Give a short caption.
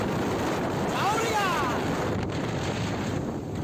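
Loud wind buffeting the microphone, held outside a moving Chevrolet D20 pickup truck, with the truck's road noise underneath.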